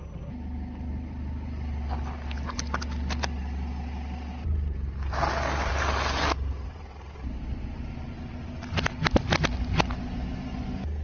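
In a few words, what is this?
car crushing objects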